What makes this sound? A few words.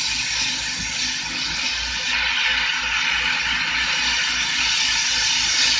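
torch flame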